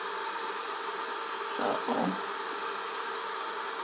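Steady low hiss of room noise with a faint hum, broken by a single short spoken word about halfway through.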